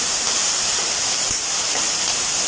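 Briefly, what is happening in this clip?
Diced potatoes sizzling in hot oil in a kadai, with small clicks and scrapes of a metal spatula against the pan as they are stirred.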